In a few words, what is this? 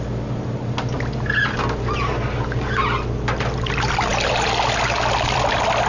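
water pouring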